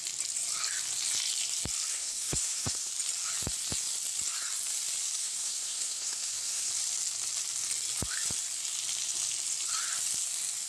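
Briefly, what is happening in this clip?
Smashed small potatoes sizzling in hot oil in a metal karahi over low heat, with a steady hiss.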